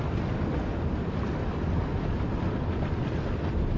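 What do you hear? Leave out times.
Ocean surf washing over rocks, with wind blowing across the microphone: a steady rushing noise.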